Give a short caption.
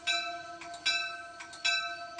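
Amtrak Keystone train pulling into the station.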